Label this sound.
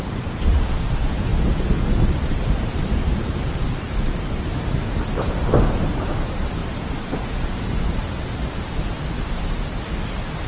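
thunderstorm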